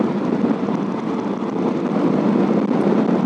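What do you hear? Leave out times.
KTM RC 200's single-cylinder engine running steadily while the motorcycle rides along, with wind and road noise rushing over the microphone.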